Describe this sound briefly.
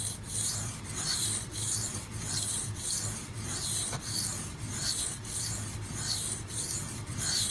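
Steel kitchen knife blade scraped back and forth across a wet whetstone (water stone) in quick, even sharpening strokes, grinding the bevel down to the edge.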